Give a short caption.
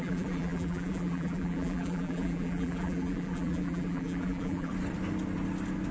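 Coach bus cruising at steady speed, heard inside the passenger cabin: a loud, even engine and road drone with a steady low hum.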